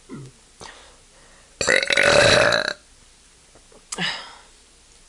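A woman's long, loud burp about one and a half seconds in, lasting about a second, brought up by gulping down bottled water fast. A short, fainter sound follows a little over a second later.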